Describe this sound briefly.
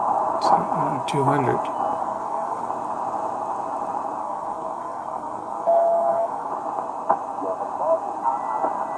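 Ham radio receiver on 40-metre lower sideband being tuned up the band.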